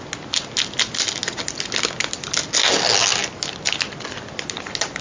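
Foil Pokémon TCG booster pack crinkling and crackling in the hands as it is torn open, with a denser tearing rustle about two and a half seconds in.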